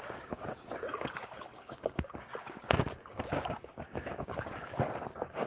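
Shallow creek water sloshing and splashing in irregular strokes, with one louder splash about two and a half seconds in.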